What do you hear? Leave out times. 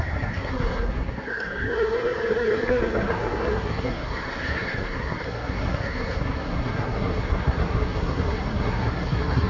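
Electric go-kart's motor whining, rising and falling in pitch several times as the kart speeds up and slows through the corners, over a loud steady rumble.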